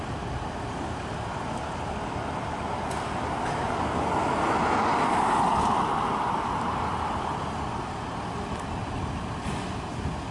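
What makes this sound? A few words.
fire truck siren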